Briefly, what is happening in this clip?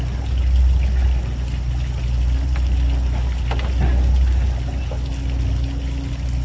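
A stream flowing and trickling steadily, with a few scattered knocks on bamboo.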